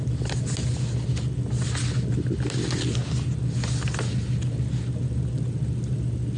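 Sheets of paper handled and turned while leafing through a packet: scattered soft rustles and clicks over a steady low room hum.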